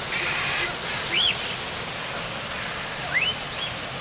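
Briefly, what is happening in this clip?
Waterfall plunging into a rocky pool, a steady loud rushing of falling water.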